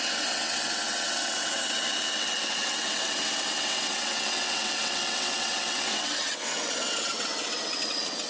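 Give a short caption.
Abrasive chop saw cutting through a hardened steel axle shaft with a loud, steady grinding whine.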